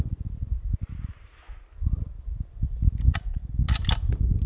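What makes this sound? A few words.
rifle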